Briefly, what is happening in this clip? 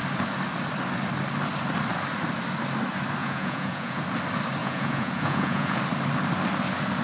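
Engines of a twin-turboprop military transport plane running just after being started following ten years out of use: a steady roar with a constant high turbine whine.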